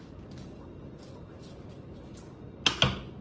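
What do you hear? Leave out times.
Filleting knife scraping and clicking along the bones of a large raw fish on a plastic cutting board, in a string of short sharp ticks.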